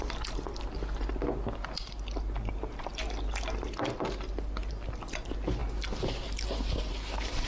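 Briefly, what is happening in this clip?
Close-miked mouth sounds of a person eating spicy instant noodles.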